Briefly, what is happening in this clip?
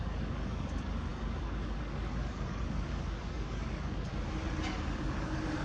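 Heavy truck running along a road: steady engine and road noise, with a few faint ticks.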